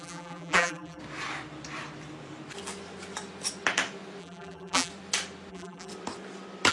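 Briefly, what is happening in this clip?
Knife and whole flatfish knocking and slapping on a plastic cutting board while a fish is butchered: a dozen or so sharp knocks at an uneven pace, over a steady low hum.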